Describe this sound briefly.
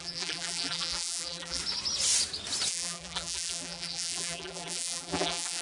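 Raw bottle gourd being sliced against an upright boti blade.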